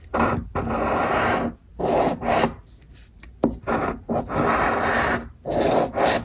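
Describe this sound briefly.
A large coin scraping the latex coating off a paper scratch-off lottery ticket, in a dozen or so short strokes separated by brief pauses.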